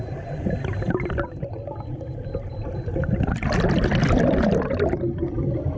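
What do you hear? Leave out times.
Scuba regulator breathing heard underwater.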